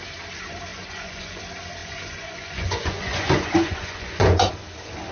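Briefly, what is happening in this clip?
Tap water running steadily into a kitchen sink.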